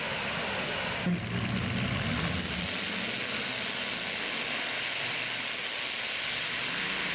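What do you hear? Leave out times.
Modified pulling tractor engines running at full power while hauling a weight-transfer sled.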